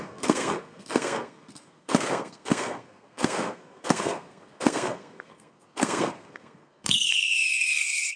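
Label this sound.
fireworks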